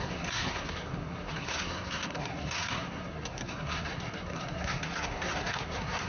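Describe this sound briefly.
Tractor engine running steadily while a side-mounted vineyard hoe's three-disc attachment cuts through the soil between the vines, with irregular sharp clicks and knocks from the working discs and mechanism.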